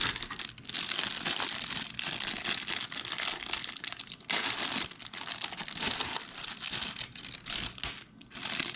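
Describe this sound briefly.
Clear plastic packaging bag crinkling and rustling as it is handled and pulled off a USB cable. The crinkling comes in two long spells, with a quieter stretch of light clicks and handling between them.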